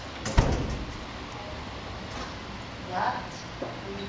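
A single sharp thump about half a second in, ringing briefly in a large hall, followed by a short burst of voice near the end.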